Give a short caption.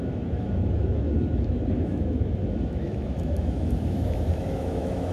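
A steady low rumble of outdoor background noise.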